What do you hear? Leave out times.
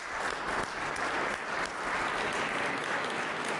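Audience applauding in a hall.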